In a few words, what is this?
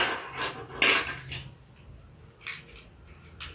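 plastic building blocks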